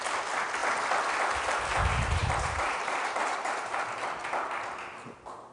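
Audience applauding at the end of a lecture, starting abruptly and dying away near the end, with a short low thud about two seconds in.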